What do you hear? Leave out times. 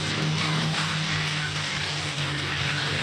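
Several P-51 Mustangs' Packard Merlin V-12 engines running steadily as the fighters taxi. It is a continuous deep propeller-engine drone that swells and eases slightly as the aircraft pass.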